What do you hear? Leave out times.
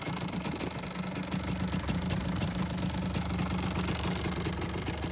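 Yamaha Tri-Z 250's two-stroke single-cylinder engine idling.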